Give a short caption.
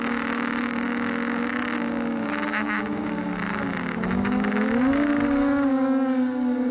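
Brushless motors and propellers of a 250-size ZMR racing quadcopter whining, as picked up by the camera on the quad's own frame.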